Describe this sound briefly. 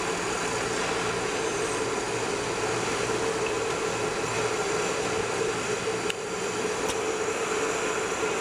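Steady machine noise of a running beer-canning line, with conveyors carrying empty aluminium cans from the de-palletizer, under a constant hum.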